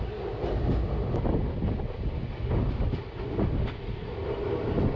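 Yercaud Express passenger coach running along the track, heard from on board: a steady low rumble of wheels on rail with irregular clicks and knocks.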